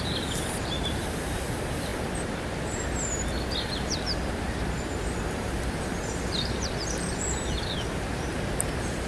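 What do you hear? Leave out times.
River water flowing as a steady rushing noise, with small birds chirping throughout in short, high calls.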